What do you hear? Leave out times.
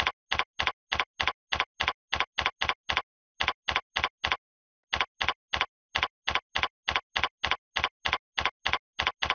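Computer keyboard typing.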